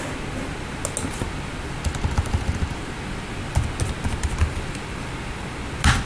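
Computer keyboard typing: scattered light keystrokes, then one much louder key press about six seconds in, the Enter key sending the command.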